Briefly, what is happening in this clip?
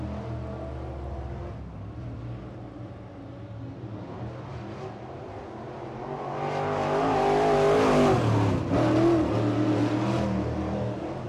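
Dirt late model race car with a 602 crate V8 lapping a dirt oval, its engine revving through the turns.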